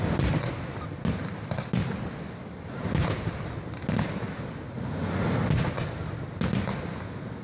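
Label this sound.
fireworks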